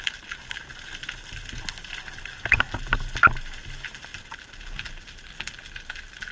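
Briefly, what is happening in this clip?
Underwater sound picked up through a camera housing on a spearfishing dive: a steady hiss with scattered sharp clicks and knocks from the speargun and gear.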